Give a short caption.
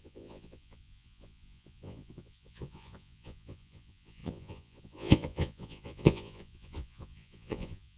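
Rubber-gloved hands handling and opening a cardboard retail box: scattered taps, scrapes and rustles of cardboard.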